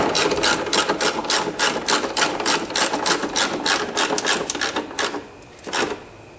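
Ratchet wrench clicking rapidly as the battery hold-down bolt is tightened. The clicking stops about five seconds in, with one more click shortly after.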